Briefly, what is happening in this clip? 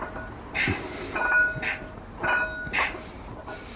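Loaded barbell clanking, with short metallic rings from the plates, during a warm-up set of bench press, and hard breaths between the lifts.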